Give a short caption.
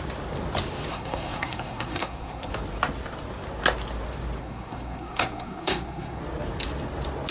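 Irregular clicks and knocks of a metal shelf's tubular legs being fitted into its grid shelves and connectors by hand, one knock much louder than the rest, with three short high squeaks in between.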